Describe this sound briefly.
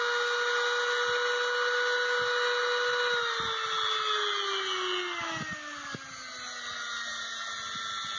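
Agni A1537 mini rotary grinder with a grinding stone fitted, running free with no load.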